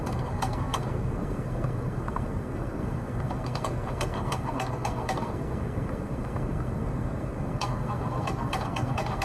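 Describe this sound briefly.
Bursts of rapid, faint ticking and crackling from an ultrasonic probe driven by a function generator in a beaker of water.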